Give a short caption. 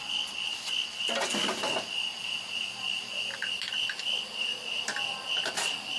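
Night insects chirping in an even, rhythmic pulse.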